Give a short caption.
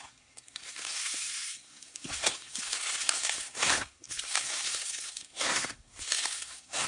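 Fluffy white slime squeezed and pulled apart by hand, giving loud, dense crackling and tearing in repeated bursts.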